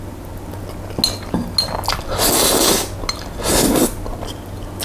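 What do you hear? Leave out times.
Mukbang eating sounds picked up close on a clip-on mic.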